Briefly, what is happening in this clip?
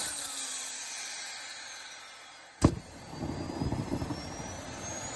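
Homemade turbocharger-based turbojet on its first start attempt.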